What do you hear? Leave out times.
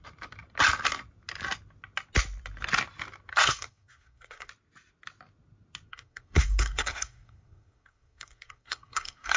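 Small plastic balls clicking and rattling against each other and against a clear plastic toy ball-shooting pistol as it is handled and loaded. The sound comes in short bursts with pauses.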